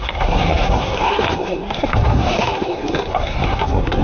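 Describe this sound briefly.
Wind buffeting an action camera's microphone.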